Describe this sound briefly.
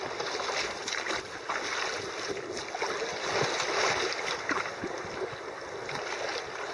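Sea kayak paddled through a choppy following sea: water splashing and slapping against the hull and paddle, with some wind on the microphone.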